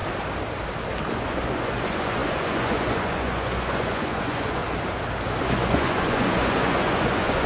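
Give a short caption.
Shallow sea water washing softly over a flat sandy beach as the tide comes in.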